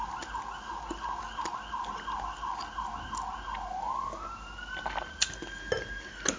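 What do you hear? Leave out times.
Emergency vehicle siren switching between its modes.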